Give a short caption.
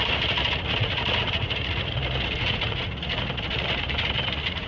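Truck driving along a rough, patched road, heard from inside the cab: a steady low engine and tyre rumble with a constant rattling clatter.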